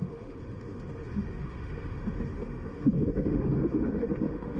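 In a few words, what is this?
scuba regulator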